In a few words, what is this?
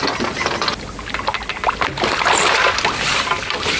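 water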